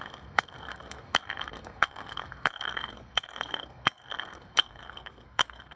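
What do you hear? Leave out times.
Glass bottles clinking and knocking.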